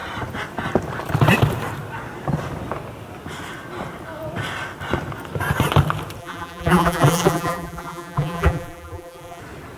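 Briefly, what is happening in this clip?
A show jumper's hooves on the sand footing of an indoor arena, faint, coming in clusters of quick thuds with quieter stretches between as the horse canters and jumps the course.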